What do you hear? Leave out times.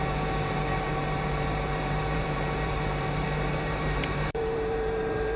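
A steady hum with several held tones over an even hiss.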